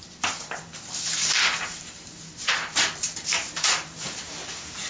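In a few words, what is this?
paper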